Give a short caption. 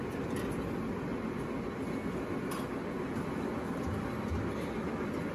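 Automatic napkin tissue folding and glue-lamination production line running at speed: a steady, dense mechanical clatter, with a sharp click now and then.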